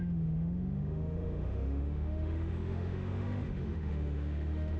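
Small-block Chevy V8 with a big cam in a 1964 Chevy II Nova Super Sport, accelerating hard, heard inside the cabin. The engine note climbs steadily, drops sharply about three and a half seconds in, then climbs again.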